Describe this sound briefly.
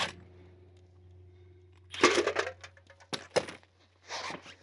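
Work on a truck wheel's torch-heated, seized lug nuts.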